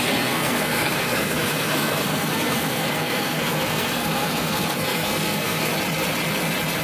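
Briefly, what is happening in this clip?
Tractor engine running steadily while a Schuitemaker Siwa 720 forage wagon unloads chopped maize from its rear, its floor conveyor and discharge rollers churning the silage out.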